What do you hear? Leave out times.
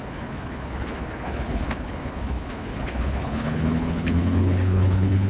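A steady outdoor hiss.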